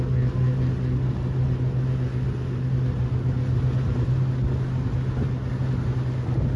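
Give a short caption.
Motorboat engine running steadily under a tow load, over the rush of its churning wake.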